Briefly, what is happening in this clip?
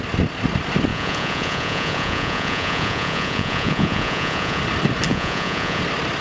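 Heavy truck engine idling steadily, most likely the parked fire engine.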